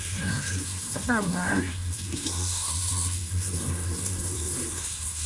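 Kitchen faucet running steadily, its water splashing over lettuce leaves as they are rinsed by hand in a stainless steel sink.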